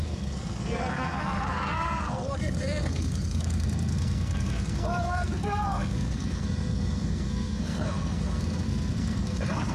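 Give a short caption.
ATV engine revving hard as it drives through deep mud.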